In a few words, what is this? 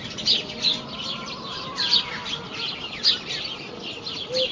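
rooster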